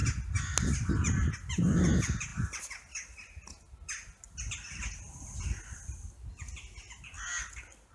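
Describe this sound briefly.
A flock of corvids calling, many short caws overlapping and repeating throughout.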